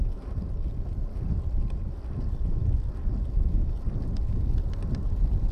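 Wind buffeting the microphone of a bicycle-mounted camera while riding, with a steady low rumble from the road and a few faint ticks, likely rattles from the bike, in the second half.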